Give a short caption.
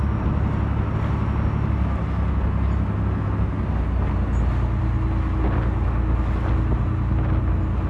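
Fishing trawler's engine running with a steady low drone.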